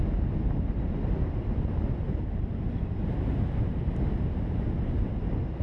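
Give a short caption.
Steady low wind buffeting and tyre rumble on the microphone of a camera mounted on a moving BMW i3s electric car, with no engine note.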